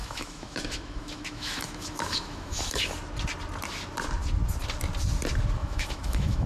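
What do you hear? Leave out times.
Pickleball rally: paddles striking the hard plastic ball and the ball bouncing on the court, a quick irregular series of sharp pops.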